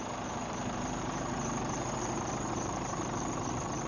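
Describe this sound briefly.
Scania R410 Euro 6 truck's 13-litre straight-six diesel engine idling steadily.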